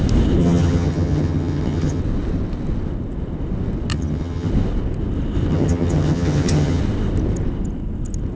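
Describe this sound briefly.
Wind buffeting an action camera's microphone in paraglider flight: a loud, rough rumble that swells and eases, with scattered faint ticks.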